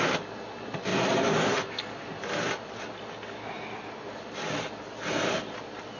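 Five short bursts of rustling and rubbing, a few seconds apart: a sheet of screen material being pulled and handled off its roll.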